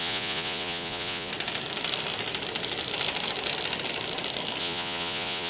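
A swarm of Hexbug Nano vibrating toy bugs buzzing and clattering on a tabletop, a steady dense rattle of rapid fine clicks, with the remote-controlled Hexbug Strandbeast's small motor and legs running among them.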